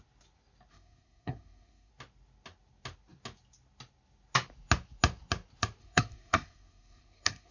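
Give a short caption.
Metal palette knife working black printing ink on a glass slab: scattered soft clicks as the blade presses and lifts the ink.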